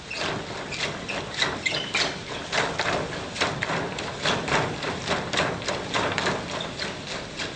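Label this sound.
footsteps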